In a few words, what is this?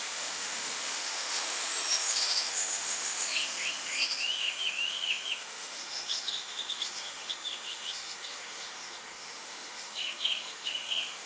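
bird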